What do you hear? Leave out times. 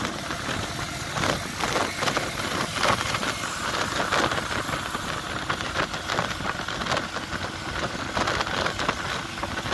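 Motorcycle riding at road speed.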